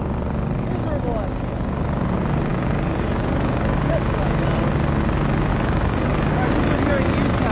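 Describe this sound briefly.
Paramotor's Minari 180 single-cylinder two-stroke engine and propeller running steadily in flight.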